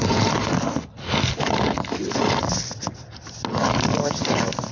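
Close rubbing, scraping and knocking of a phone against its makeshift crate mount as it is shifted and repositioned, in three rough bursts.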